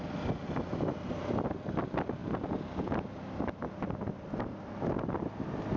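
Auto-rickshaw riding along the road, heard from inside the open cab: a steady rush of road and engine noise with frequent rattles and knocks from the body, and wind across the microphone.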